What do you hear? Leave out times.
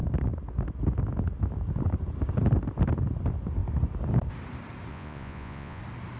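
Motorcycle ride: wind buffeting the microphone over the steady running of the bike's engine and road noise.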